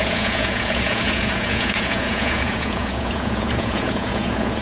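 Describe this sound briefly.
Water poured into a pan of hassar curry that is sizzling steadily on the stove.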